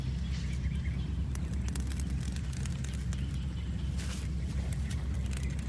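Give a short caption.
Steady low wind rumble on the microphone outdoors, with a few scattered light clicks.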